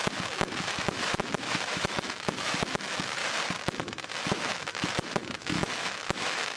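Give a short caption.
China Red 'Bulldozer' consumer firework compound cake in its finale, firing shot after shot in rapid succession, the bursts filling the air with a dense crackle.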